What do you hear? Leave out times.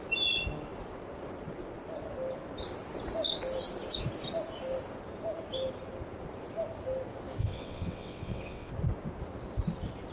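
Forest birdsong: several small birds chirping and trilling in short, high phrases throughout, with a fainter lower call repeating in the background and a few soft low thumps.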